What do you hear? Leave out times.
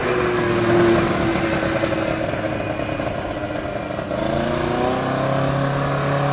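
A 370cc snowmobile engine powering a converted golf cart, revving up and down as the cart drives around, its pitch rising and falling.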